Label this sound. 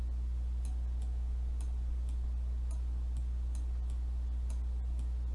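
electrical hum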